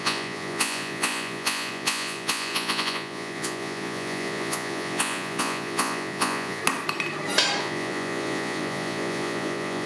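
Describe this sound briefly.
Hand hammer striking hot steel on an anvil, in irregular runs of blows, some with a short metallic ring.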